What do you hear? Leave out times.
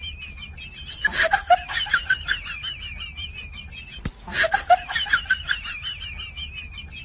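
Birds chirping steadily.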